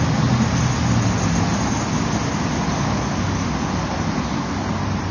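Steady rushing background noise with a faint low hum underneath, no distinct events.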